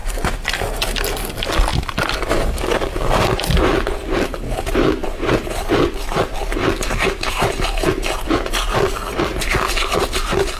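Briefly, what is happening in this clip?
Person biting and chewing powdery frozen ice: a continuous run of crisp crunches and crackles, bite after bite, with a steady chewing rhythm.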